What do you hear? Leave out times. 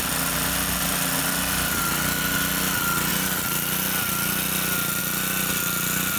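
Honda GCV160 single-cylinder four-stroke engine running steadily, driving an outboard lower unit through a shaft coupler, with a high wavering whine over the engine note.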